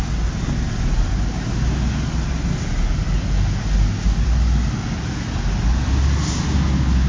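Low, uneven rumble of city street ambience with a faint hiss above it, no clear single event.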